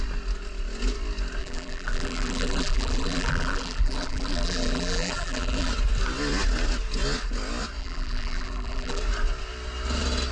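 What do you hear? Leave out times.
Dirt bike engine revving up and down repeatedly as it is ridden, the pitch climbing and dropping many times, with a steady low rumble underneath.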